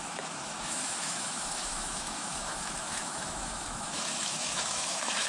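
Fish fillets sizzling in oil in a small frying pan on a gas canister stove, as a steady frying hiss that grows louder about half a second in, with a few light ticks as the pieces are turned.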